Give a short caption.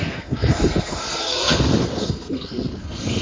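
Electric RC monster truck's motor whining as it is throttled on and off.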